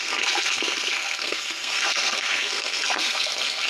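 Shallow stream running and trickling over rocks, with a few short sharp sounds from movement in the water, the loudest about three seconds in.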